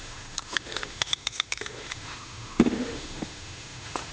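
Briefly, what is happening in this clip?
Pork large intestines sizzling loudly in a hot wok, with a wooden spatula scraping and knocking against the pan as they are stir-fried.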